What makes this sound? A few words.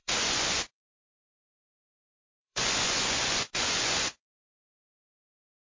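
static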